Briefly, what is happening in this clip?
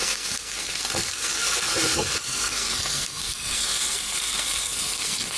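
Meat sizzling steadily on a round Korean barbecue grill plate over a portable stove, a continuous high, hissing sizzle.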